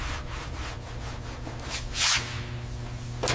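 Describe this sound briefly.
Cloth rag rubbing over a car's painted body panel in repeated polishing strokes.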